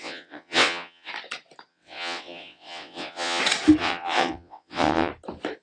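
Cardboard watch packaging being handled: a white card sleeve slid off a kraft cardboard box, in a run of irregular scraping and rustling strokes.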